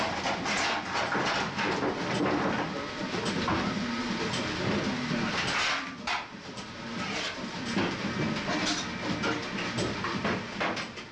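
Irregular clanks, knocks and scrapes of a coal shovel and fire door as the coal-fired boiler of a 1920s steam launch is stoked, over the steady running noise of the steam plant. The sound fades near the end.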